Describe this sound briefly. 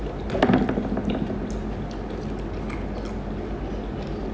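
Raw lobster shell and meat being pulled apart by hand and bitten: wet squishing and scattered small clicks.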